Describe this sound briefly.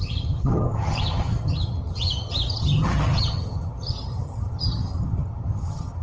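Small birds chirping again and again in short high calls.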